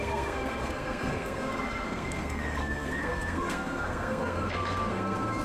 Bd du Dr Jules Pouget, Le Touquet-Paris-Plage, France - Le Touquet - manège
Le Touquet
Sur le front de mer
Ambiance du manège.